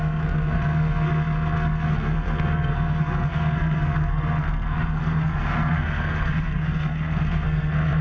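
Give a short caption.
Motorcycle engine running at a steady road cruise, heard through a bike-mounted camera together with a constant rush of wind and road noise.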